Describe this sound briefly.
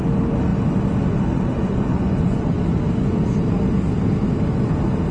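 Steady cabin noise inside a Boeing 737-800 on final approach, heard over the wing: the rush of airflow and the CFM56-7B turbofan engines, with a low hum.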